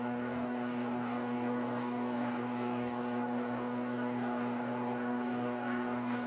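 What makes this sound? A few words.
leaf blower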